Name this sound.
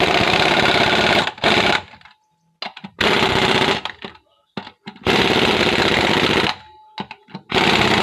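impact wrench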